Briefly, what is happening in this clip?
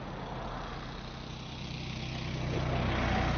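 A motor vehicle's engine passing by.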